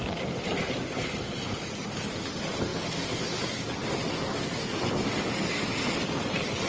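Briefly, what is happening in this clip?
Wind buffeting the microphone: a steady rumbling noise with no distinct events.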